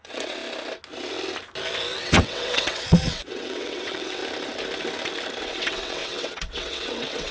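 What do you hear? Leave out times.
Handheld money gun's motor whirring as it spits out paper bills.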